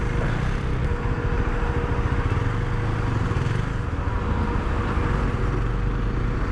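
A KTM Duke 390's single-cylinder engine running steadily at low speed as the motorcycle filters through slow traffic, with a steady hiss over the engine note.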